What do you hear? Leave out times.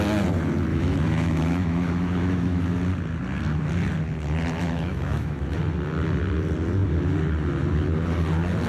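Several motocross dirt bike engines revving hard around the track, pitch rising and falling again and again as riders open and close the throttle and shift through corners and jumps.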